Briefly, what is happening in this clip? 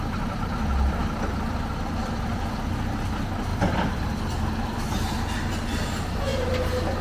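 Heavy diesel machinery (excavator and dump truck) running steadily at a low drone.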